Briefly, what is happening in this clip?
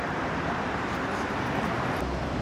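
Steady city street traffic noise.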